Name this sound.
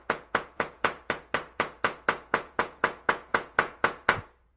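hammer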